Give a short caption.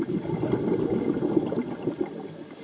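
Underwater sound of a scuba diver breathing through a regulator.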